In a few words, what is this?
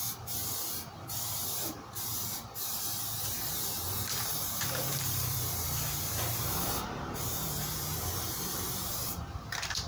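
spray can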